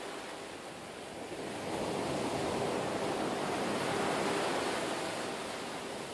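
Sea surf washing on a sandy beach, a steady hiss of breaking waves that swells about one and a half seconds in and eases off near the end.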